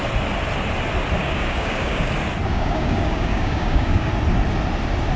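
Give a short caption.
The Zambezi's rapids and falls at Victoria Falls rushing steadily as one dense, continuous wash of water noise.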